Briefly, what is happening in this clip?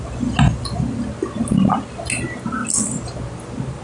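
A person eating bread by hand: quiet chewing with a few sharp mouth clicks and smacks, about four louder ones spread through.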